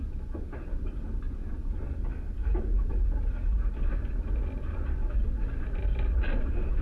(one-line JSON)
{"title": "Utena, Lithuania, fragment of fence", "date": "2018-12-15 15:10:00", "description": "contact mis on a fragment of metallic fence...windless day...", "latitude": "55.48", "longitude": "25.57", "altitude": "113", "timezone": "Europe/Vilnius"}